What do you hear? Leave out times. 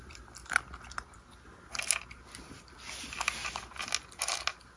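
A cat eating dry kibble: irregular crunching and chewing, many short crisp crunches in quick succession.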